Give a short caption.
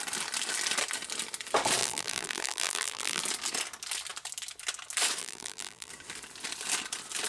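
Packaging of a blind-box figure being unwrapped and opened.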